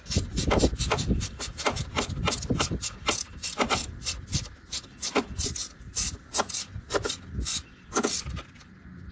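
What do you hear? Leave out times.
Hand ratchet clicking in quick, irregular runs of sharp ticks as bolts are worked on.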